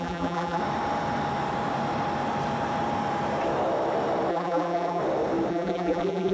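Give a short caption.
Saab 340B's General Electric CT7 turboprop engine and propeller running at taxi power, heard from inside the cabin.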